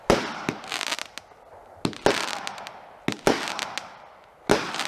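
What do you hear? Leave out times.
'Hostile Takeover' 25-shot consumer fireworks cake firing in sequence.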